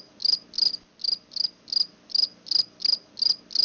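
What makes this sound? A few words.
cricket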